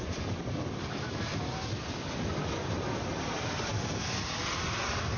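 Large-scale radio-controlled de Havilland Comet model jet flying past. Its engine noise swells to its loudest about four to five seconds in, over wind rumbling on the microphone.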